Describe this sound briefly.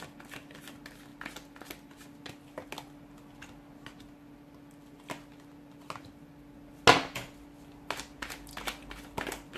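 Tarot cards being shuffled by hand: a dense, continuous run of small card clicks and flicks.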